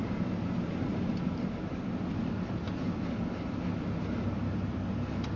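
Vehicle driving, heard from inside the cab: a steady low rumble of engine and tyre noise with a few faint clicks.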